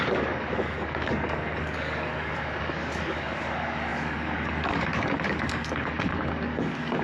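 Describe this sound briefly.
A hanging metal chain and a wooden board door being handled.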